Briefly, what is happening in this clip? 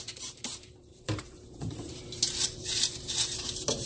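Plastic vacuum-cleaner part being scrubbed with a bristle brush and knocked about in a stainless steel sink, with scattered knocks.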